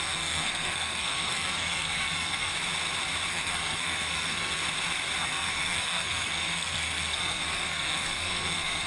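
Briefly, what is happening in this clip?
A car at speed on a racetrack, heard from an onboard camera: a steady low engine drone under a constant rush of wind noise over the microphone, with no clear revs or gear changes.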